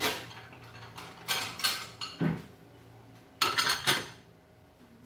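Kitchenware being handled: dishes and containers clinking and knocking against each other and the counter in several short clatters, the busiest near the start and around three and a half seconds in.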